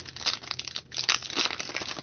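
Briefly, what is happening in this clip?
Foil wrapper of a trading-card pack being torn open and crinkled by hand.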